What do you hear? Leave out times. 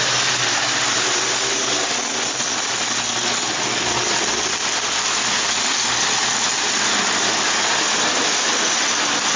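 Prewar Lionel O gauge tinplate trains running: gear-driven electric motors whirring and metal wheels clattering over three-rail track, with a steady low hum throughout.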